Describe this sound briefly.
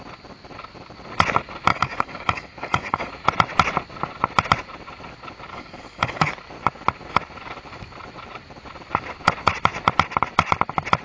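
Rapid, irregular clattering and knocking from a full-suspension mountain bike and its mounted camera shaking over a bumpy grass and dirt trail.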